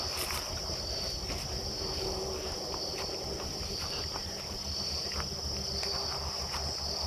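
Insects, crickets or cicadas, chirring in a steady, continuous high-pitched drone, over a low rumble and scattered soft steps through grass.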